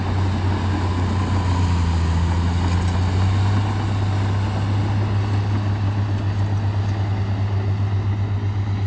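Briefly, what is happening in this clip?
Shantui crawler bulldozer's diesel engine running under load as the dozer pushes soil. It is a loud, steady low throb that eases briefly a few times.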